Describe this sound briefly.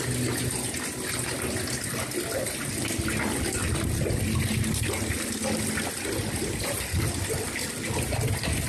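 Steady rain falling on leaves and ground, an even hiss with many small patters, with intermittent low rumbles.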